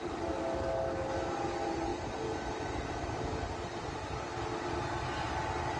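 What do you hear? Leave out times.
Distant Union Pacific manifest freight train.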